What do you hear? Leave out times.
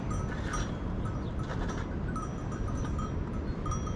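Small bells on a grazing flock of sheep and goats clinking irregularly over a steady low rumble, with a few short sharper sounds.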